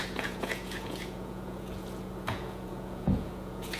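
Pepper mill grinding black peppercorns in a quick run of crunching clicks, which stops a little under one and a half seconds in and starts again near the end. In the pause there is a single dull thump, the loudest sound here, over a steady low hum.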